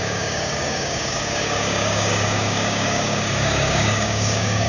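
A steady low mechanical hum with background hiss, growing a little louder about one and a half seconds in.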